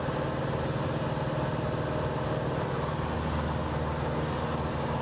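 Cessna 180's Continental O-470 six-cylinder engine and propeller running steadily at flight power, a loud even drone heard inside the cabin.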